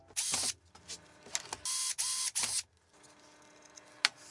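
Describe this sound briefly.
Cordless drill running in short bursts.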